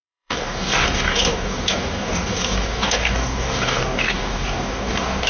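Footsteps and small clicks and taps, about two a second, as a person walks in through a doorway, over a steady low rumble. The sound cuts in suddenly after a short silence.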